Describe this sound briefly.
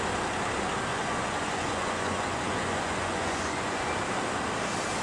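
JR Shikoku 2700 series diesel railcars running steadily, with a dense, even engine and machinery sound.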